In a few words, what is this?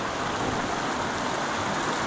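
water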